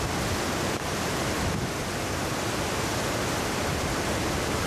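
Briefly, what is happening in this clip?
River rapids and small falls rushing through a narrow rock gorge: a steady, loud rush of whitewater.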